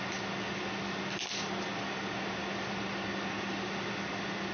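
One short, sharp snip about one and a half seconds in, from scissors cutting a piece of heat shrink tubing, with a few faint ticks of handling. Under it runs a steady low hum.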